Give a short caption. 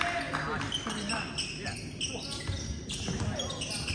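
Basketball being dribbled and bounced on a hardwood gym floor during play, with players' and spectators' voices carrying through the large gym.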